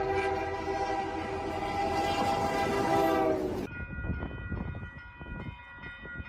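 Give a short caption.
Diesel locomotive air horn sounding a loud multi-note chord at a grade crossing.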